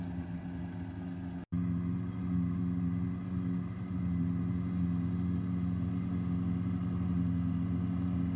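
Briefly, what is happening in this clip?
Tractor diesel engines working a trailed forage harvester chopping grass and blowing it into a silage trailer alongside: a steady, loud drone.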